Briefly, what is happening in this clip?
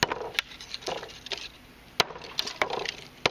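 Brightleaf chopper knife with a thin 0.013-inch edge chopping small-diameter dry hardwood on a wooden block.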